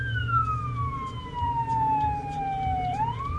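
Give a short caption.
Emergency vehicle siren sounding a slow wail.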